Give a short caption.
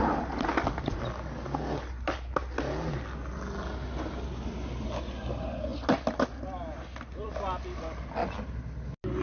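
Skateboard wheels rolling on smooth concrete, with several sharp clacks of the board's tail and wheels hitting the ground as tricks are popped and landed.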